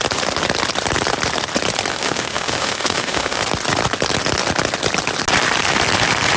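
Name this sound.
rain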